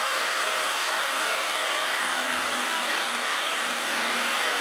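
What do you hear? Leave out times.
Electric chain mortiser running, its cutting chain plunging into a timber beam: a steady motor whine whose pitch and loudness shift as the chain bites into the wood.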